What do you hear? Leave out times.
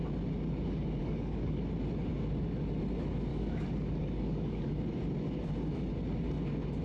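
Steady cabin noise inside an Airbus A320 on its descent: the low, even rumble of the engines and the airflow over the fuselage, with a few faint clicks.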